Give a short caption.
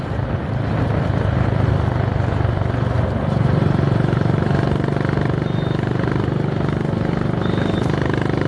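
Honda H'ness CB350's single-cylinder engine running under way at cruising speed, heard from the rider's seat.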